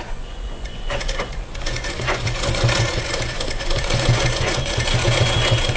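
Sewing machine running at speed, its stitching starting about a second in. It is tacking a bra cup onto a blouse lining with a short run of stitches rather than a full seam.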